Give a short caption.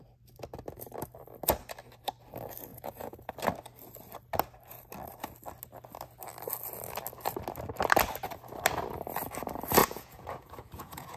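Clear plastic blister being pried and peeled off a Hot Wheels cardboard blister card by hand: crackling plastic, scraping and tearing card, with scattered clicks.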